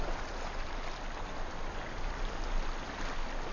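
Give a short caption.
Shallow water flowing and rippling over stones, a steady rushing.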